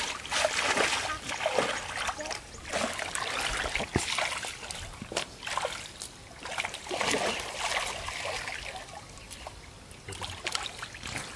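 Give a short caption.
Muddy pond water splashing and trickling in irregular bursts.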